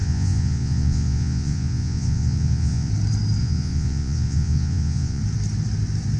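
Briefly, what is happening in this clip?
Road traffic: a steady low rumble of passing cars and motorcycle-type engines.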